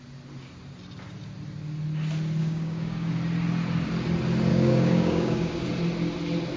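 A vehicle engine hum that grows louder over a few seconds, peaks about four and a half seconds in, then eases off.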